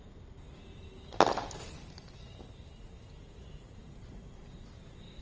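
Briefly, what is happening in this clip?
A cricket bat striking a leather cricket ball.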